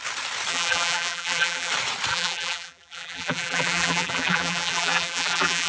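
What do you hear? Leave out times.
Tissue paper rustling and crinkling as hands pull it open and fold it back.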